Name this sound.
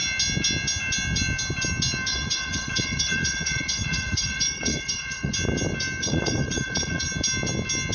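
crossing bell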